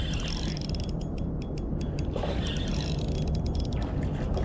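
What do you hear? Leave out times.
Shimano Stradic 1000 spinning reel being cranked to bring in a hooked fish, its gears and mechanism clicking in quick runs of ticks.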